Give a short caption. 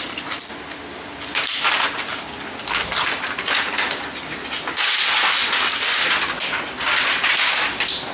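Tint film being handled and smoothed on a car's windshield.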